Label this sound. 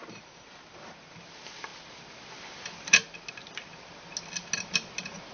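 plastic tubing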